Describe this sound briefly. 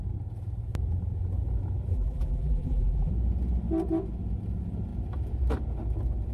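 Nash Metropolitan's Austin-built four-cylinder engine and road noise heard from inside the small cabin while driving, a steady low rumble.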